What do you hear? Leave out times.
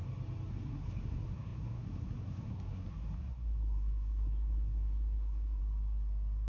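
Car engine running just after being started, heard from inside the cabin.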